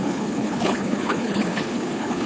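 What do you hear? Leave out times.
Steady wash of small waves moving over a rocky shore, with a few faint clicks.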